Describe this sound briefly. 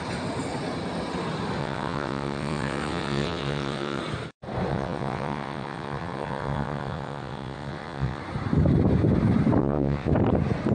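Steady outdoor road-traffic noise with a low engine hum underneath.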